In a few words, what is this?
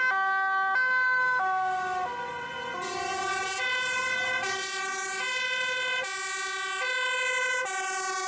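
siren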